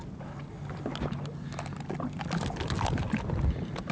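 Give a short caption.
A few sharp knocks and clicks as a hooked lingcod is handled and unhooked at the side of a dory, the swimbait jig and fish knocking against hands, line and boat, over a faint low hum.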